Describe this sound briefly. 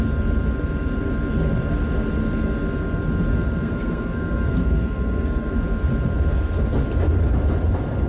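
ES2G "Lastochka" (Siemens Desiro RUS) electric train running at speed, heard from inside the car.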